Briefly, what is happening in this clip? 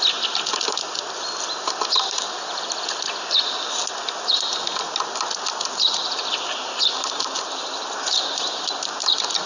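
Grey-headed woodpecker pecking at a fat cake in a wire feeder.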